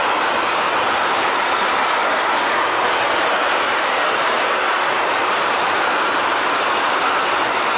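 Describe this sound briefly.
Freight train of pocket wagons loaded with lorry trailers rolling past at speed, a steady noise of wheels on rail.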